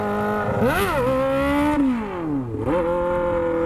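Honda CB 600F Hornet inline-four engine revving through its aftermarket stainless exhaust: the revs rise sharply about a second in, fall away, then pick up again near three seconds and hold, climbing slowly as the bike is lifted into a wheelie. Wind noise runs underneath.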